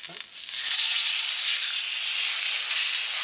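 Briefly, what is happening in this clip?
Floured, egg-washed pompano fillet laid meat side down into hot oil in a frying pan.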